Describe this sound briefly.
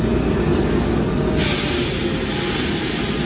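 Sandblasting cabinet in use.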